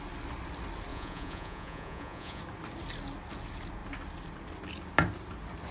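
Wooden spoon stirring and pressing thick rava kesari in a non-stick pan: soft, squishy scraping. One sharp knock about four and a half seconds in.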